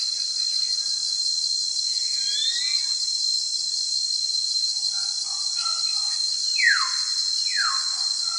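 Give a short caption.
Steady high-pitched insect chorus with scattered bird whistles over it: clear falling whistles and a few short rising chirps.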